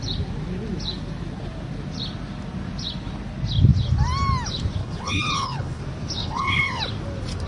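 Kitten mewing three times in the second half, each a short high-pitched call that rises and falls. A faint high chirp repeats about once a second behind it, and a couple of sharp clicks come near the end.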